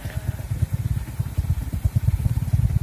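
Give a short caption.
Motorcycle engine running in slow traffic, a low uneven rumble.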